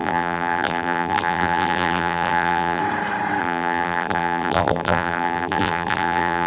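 Stand mixer motor running steadily while it kneads a dough, with a few light clicks and knocks; the sharpest come about five seconds in.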